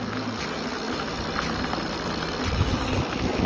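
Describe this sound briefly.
A mountain bike rolling fast over a gravel and dirt trail.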